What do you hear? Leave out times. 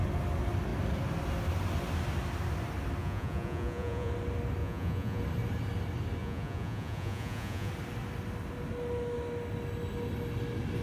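Frecciabianca passenger train, an E414 electric locomotive and its coaches, rolling past: a steady low rumble of wheels on rail with clicks over the rail joints.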